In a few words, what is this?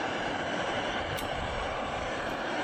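gas torch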